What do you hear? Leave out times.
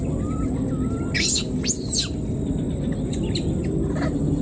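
Baby macaque giving short, shrill squeaking calls, about a dozen scattered irregularly, some in quick pairs, with softer chirps in between over a steady low hiss: separation calls of an infant left without its mother.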